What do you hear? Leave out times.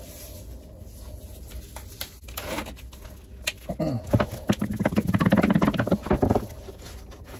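Fiberglass mat being torn apart by hand.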